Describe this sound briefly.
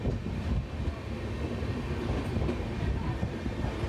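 Hirakhand Express passenger train running on the rails, heard from aboard a sleeper coach: a steady low rumble of the carriage and wheels.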